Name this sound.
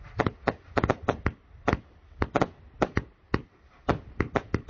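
firework cake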